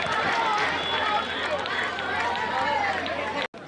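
Cricket spectators cheering and shouting, many voices at once, cut off suddenly near the end and followed by quieter open-air background.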